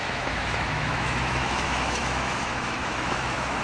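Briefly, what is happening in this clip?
Steady road traffic noise.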